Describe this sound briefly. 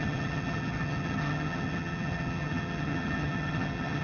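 Cabin noise of a Boeing 737-800 climbing after takeoff, heard from a seat beside its CFM56-7B turbofan engine: a steady low rumble with several steady whining tones above it.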